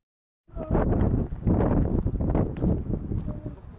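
Wind buffeting the camera's microphone: loud low rumbling gusts that surge three times, starting abruptly after a moment of dead silence near the start.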